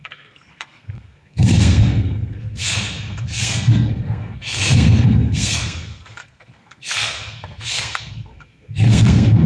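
A taekwondo team performing a synchronized form, making about a dozen loud, sudden bursts of sound in uneven groups; each cuts in sharply and fades within half a second. The bursts begin nearly one and a half seconds in.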